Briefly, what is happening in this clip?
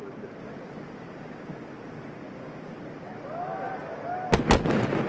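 Large aerial firework shells bursting, heard from about 650 m away.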